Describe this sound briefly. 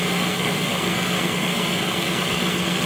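CNC-converted TM20VL/G0704 benchtop mill with a belt-drive spindle, cutting aluminium with an end mill: a steady machining hum over a dense hiss from the cut and flying chips.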